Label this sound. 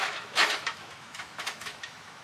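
building materials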